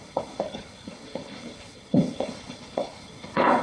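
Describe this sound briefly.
Wooden rolling pin knocking and rolling on a stone worktop as a small disc of dough is rolled out: a string of clacks and light taps.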